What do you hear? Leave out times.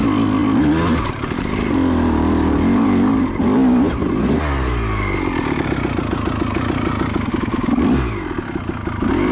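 Honda CR250R's two-stroke single-cylinder engine revving up and down again and again as the dirt bike is ridden over rough ground, with clattering from the bike.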